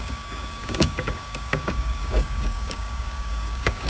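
Scattered faint clicks and taps of a stiff carbon fiber console cover overlay being handled and fitted against a car's plastic center console trim, several close together about a second in and one more near the end.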